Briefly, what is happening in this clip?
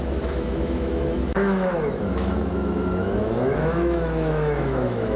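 Sport motorcycle engine idling steadily.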